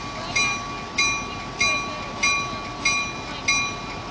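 Locomotive bell ringing at a steady pace, struck about eight times, roughly every two-thirds of a second, with each strike ringing on into the next.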